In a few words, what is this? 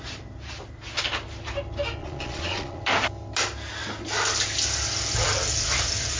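water tap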